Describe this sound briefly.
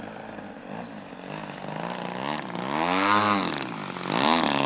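The engine and propeller of a Pilot RC Laser model aerobatic plane in flight. Its pitch rises and falls in long sweeps as the engine revs up and down and the plane passes to and fro.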